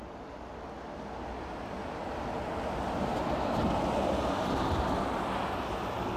Soundscapes > Urban
Bus driving by recorded on an iPhone in an urban area.
bus, transport, vehicle